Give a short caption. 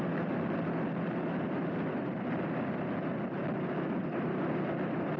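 Honda CB400SS single-cylinder engine running at a steady, easy cruise, mixed with a constant rush of wind and road noise from the moving bike.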